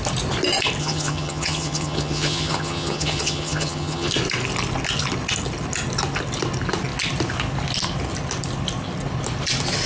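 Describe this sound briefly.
Fork clinking and scraping against a ceramic bowl while instant noodles are eaten, with chewing between the scattered sharp clicks. A low steady hum runs underneath.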